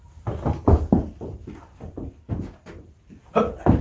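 Footsteps and scuffing of a person moving sideways to catch a thrown pair of rolled-up socks: a run of short, irregular soft knocks, loudest about a second in.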